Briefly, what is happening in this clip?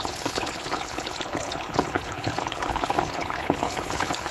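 Cornstarch-coated chicken wings deep-frying in vegetable oil in a stainless steel pot. The oil sizzles and bubbles steadily with dense crackling, early in the frying. A wooden spoon and tongs stir the wings and pull them apart in the oil.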